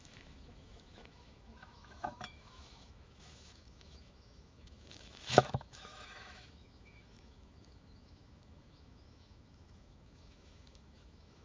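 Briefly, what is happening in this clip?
Knife cutting through charred, fire-baked potatoes and knocking on a wooden board.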